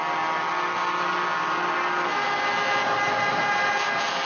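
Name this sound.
truck air horn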